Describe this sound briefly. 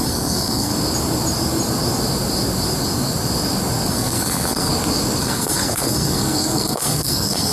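Insects chirping steadily in a faint, high-pitched outdoor chorus.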